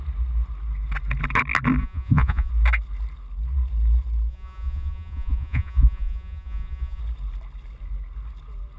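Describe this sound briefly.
Water sloshing and splashing against a camera held at the water's surface, over a low rumble of wind on the microphone.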